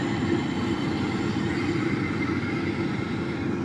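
World WD115PRO rice combine harvester running steadily while harvesting: a continuous, even mechanical hum of engine and threshing machinery.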